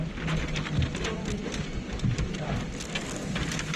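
Window-tint film crackling and crinkling as hands press and smooth it against the inside of a windshield: many small irregular clicks and rustles over a faint low hum.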